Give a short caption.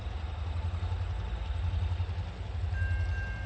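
TasRail 2050-class diesel locomotive 2054 at the head of a coal train, its engine rumbling low and growing steadily louder as it approaches.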